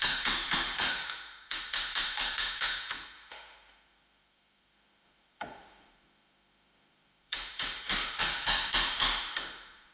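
Wooden-handled hammer tapping a Kobalt wood chisel, chopping out the latch mortise in a pocket door's edge. Three runs of quick, sharp taps about five a second, with two single taps in the pause between the second and third runs.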